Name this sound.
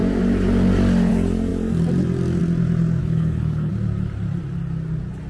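street traffic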